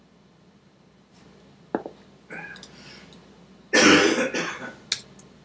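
A person clears his throat with one loud burst a little past halfway, the loudest sound here. It comes after a sharp click and some softer breathy noise, and is followed by another short click.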